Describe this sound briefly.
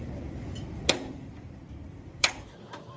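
Four sharp metal strikes, irregularly spaced, each with a brief ring: a hammer striking the steel truck chassis frame.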